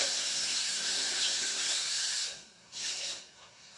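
Kitchen tap running water into a blender jar to rinse it: a steady rush of water that stops abruptly about two and a half seconds in, followed by a brief second rush of water.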